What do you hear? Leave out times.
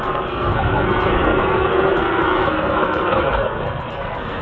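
Small motor scooter engine running steadily while riding, mixed with wind and road rumble on the handlebar-mounted camera's microphone.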